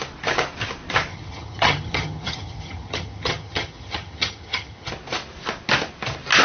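A deck of tarot cards being shuffled by hand: a quick run of soft card clicks, with a few louder card strokes near the end as a card flies out of the deck.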